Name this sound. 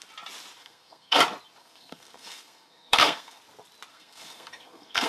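impacts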